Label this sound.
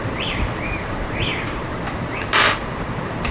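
bird, hand tool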